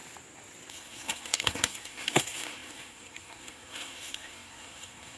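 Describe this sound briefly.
Rustling and crackling of leafy undergrowth and a fishing net being handled as fish are taken out of it.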